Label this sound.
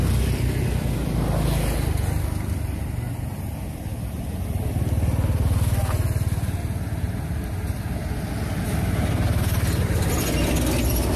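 motorbike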